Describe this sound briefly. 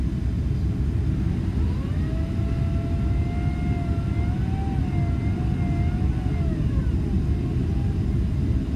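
Steady cabin noise of a Boeing 767-300ER descending on approach with its flaps extended: a loud, even rush of engines and airflow heard from a window seat.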